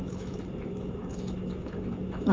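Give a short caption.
Close-miked chewing of a buffalo chicken wing, with soft scattered mouth clicks.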